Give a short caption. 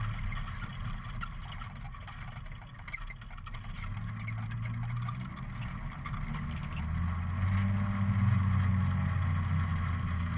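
ATV engine running while under way.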